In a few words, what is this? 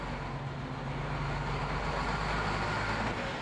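vehicle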